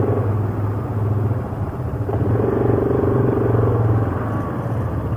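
ATV engine running steadily under way, its note swelling a little twice, near the start and about two and a half seconds in.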